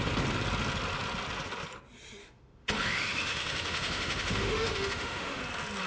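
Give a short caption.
Electric starter cranking the snowblower's LCT 208cc-class four-stroke engine in three long bursts, each opening with a rising whine.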